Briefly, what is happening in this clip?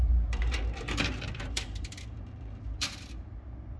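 Coins clinking and dropping in a coin pusher arcade machine, with many separate sharp clinks spread throughout over a low steady rumble.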